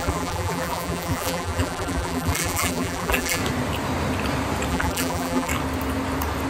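Chewing a mouthful of flaky roti prata and tearing the prata apart by hand, with scattered small crackles and a few sharper clicks about two and a half seconds in, over a steady low hum.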